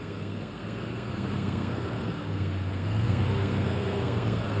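Toyota Landcruiser 80 series engine running steadily as the 4WD crawls down a steep dirt track, growing gradually louder as it comes closer.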